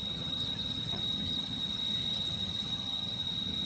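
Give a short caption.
Kawasaki T-4 jet trainers' turbofan engines whining steadily at taxi power, one high steady tone over a low rumble.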